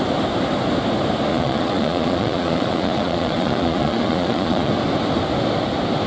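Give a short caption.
Multi-tiered waterfall pouring over stepped rock ledges.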